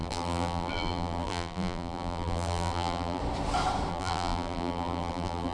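Steady low workshop rumble with a few sharp metallic clicks and knocks, the loudest about one and a half seconds in, and a brief metallic ring about a second in, as the parts of an electric tricycle's front wheel and fork are handled and fitted.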